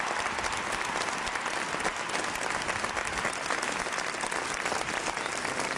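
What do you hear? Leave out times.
Large crowd of about a thousand people applauding steadily and at length, with voices mixed into the clapping.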